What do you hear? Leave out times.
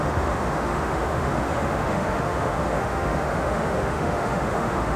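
Airliner cabin noise in flight: a steady rumble and hiss from the engines and airflow, with a few faint clicks.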